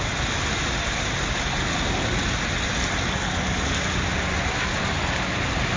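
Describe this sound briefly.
Steady outdoor background noise: an even hiss over a low rumble.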